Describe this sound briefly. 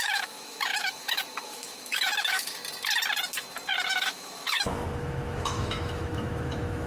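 Socket ratchet clicking in short quick runs as the cylinder head bolts are worked loose, with a few sharp metal taps among the runs.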